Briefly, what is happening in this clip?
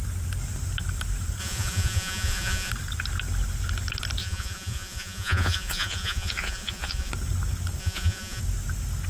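Shallow stony creek flowing, heard as a steady low rumble, with occasional sharp splashes from wading in the water.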